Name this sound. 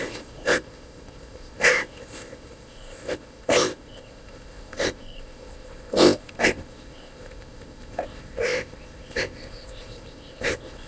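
crying woman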